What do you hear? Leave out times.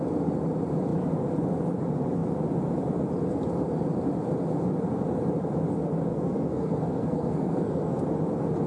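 Steady cabin noise inside an Airbus A321 airliner in flight: engine and airflow noise as an even low rumble that does not change.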